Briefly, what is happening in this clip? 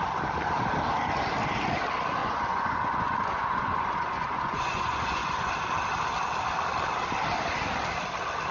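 Wind rushing over a bike-mounted camera's microphone while riding beside road traffic, mixed with the tyre and engine noise of passing cars.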